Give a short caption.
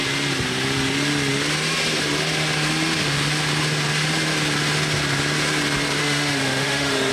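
Off-road vehicle's engine running at steady revs.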